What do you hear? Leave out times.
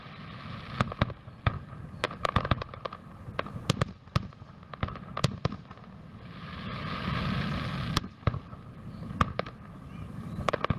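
Aerial fireworks display: a rapid, irregular run of shell bursts and sharp bangs with crackling.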